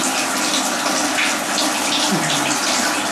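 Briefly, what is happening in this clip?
Water running steadily, with many small splashes and clicks through it.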